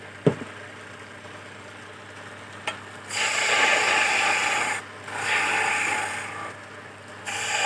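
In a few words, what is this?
wood lathe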